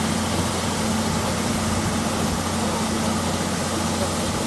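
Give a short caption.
Steam locomotive D51 498 standing with steam up: a steady hiss of steam with a low, even hum underneath.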